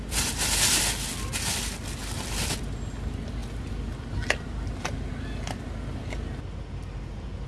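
Deer crunching a carrot at close range: a few sharp, crisp crunches spaced about half a second apart, over the steady low rumble of an idling car. Near the start, two loud rushing hisses, each about a second long, drown everything out.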